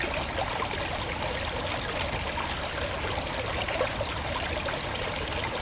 Court-St.-Étienne, Belgique - River Ry Sainte-Gertrude
A small river, called "Ry Ste-Gertrude". This is recorded during windy times.